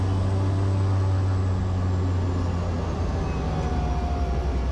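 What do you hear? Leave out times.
Cessna 208B Caravan's Pratt & Whitney PT6A turboprop engine and propeller running with a steady loud drone.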